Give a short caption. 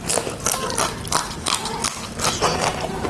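Close-miked eating: crunching, biting and chewing of raw vegetables such as long beans, with many short sharp crunches and mouth clicks.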